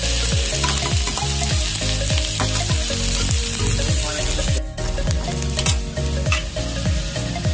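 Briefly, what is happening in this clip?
Chopped onion and garlic sizzling as they fry in hot oil in a steel kadhai, with a metal spatula scraping and stirring against the pan.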